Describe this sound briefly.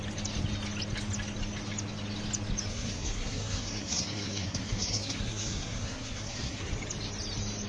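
A flock of caged finches, Gouldian and zebra finches among them, chirping constantly with many short, high, overlapping calls.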